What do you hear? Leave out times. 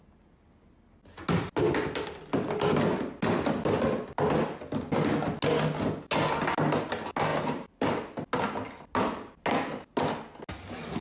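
Hands handling and opening cardboard parcels and packaging: a rapid run of taps, knocks, rustles and tearing.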